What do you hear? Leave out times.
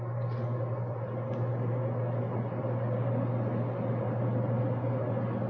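Steady machine hum with an even whirring noise and a strong low drone.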